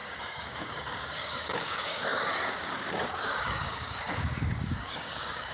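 Radio-controlled model rally cars running around a rough outdoor track, their tyres rolling and scrabbling over the surface. Two sharp knocks come about one and a half and three seconds in.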